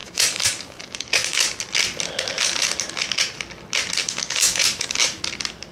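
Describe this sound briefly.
YJ Guanlong v3 3x3 speedcube being turned fast by hand during a solve, its plastic layers clacking in quick, irregular runs of clicks with short pauses.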